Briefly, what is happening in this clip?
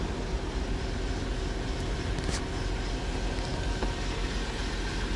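Volkswagen Touareg engine idling steadily, with a few light clicks from hands working the seat and door trim.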